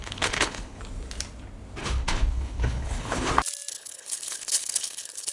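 Plastic bag crinkling and cardboard jigsaw pieces shuffling. A little over halfway through the sound changes abruptly to faint light clicks and scraping of puzzle pieces slid across a tabletop, over a faint steady hum.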